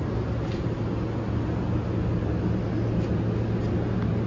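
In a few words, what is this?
machinery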